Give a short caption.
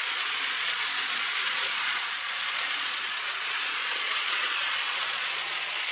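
Model trains running on a layout: a steady high-pitched whirring hiss of the small motors and wheels on the track.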